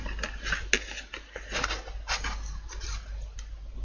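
Sheet of cardstock rustling and sliding on a cutting mat in short, irregular strokes, with light scrapes as a thin metal cutting die is laid on it.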